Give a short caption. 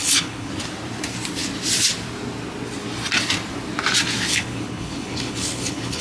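Stiff paper colour swatch cards handled by hand: papery rustling and sliding as they are flipped through and shuffled, with sharp card flicks now and then.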